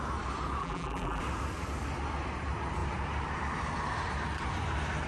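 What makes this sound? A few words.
traffic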